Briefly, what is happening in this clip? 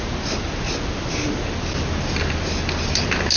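Aerosol can of acrylic spray paint hissing in many short bursts.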